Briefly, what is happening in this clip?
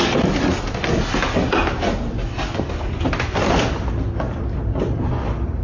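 Washington iron hand press being worked by hand.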